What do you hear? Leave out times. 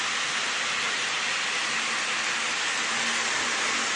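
O-gauge three-rail model train running on its track: a steady mechanical rumble and rattle of the wheels and motor.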